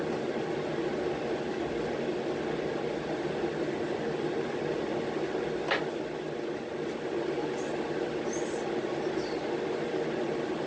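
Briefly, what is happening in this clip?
Washing up at a kitchen sink.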